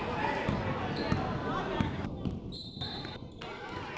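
Basketball game sounds in a gym: spectators' voices and a basketball bouncing on the hardwood floor, with a brief high tone about three seconds in.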